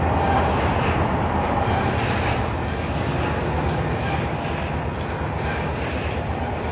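Steady machinery drone in the below-deck fish factory of a fishing trawler: a constant low hum under a noisy mechanical wash.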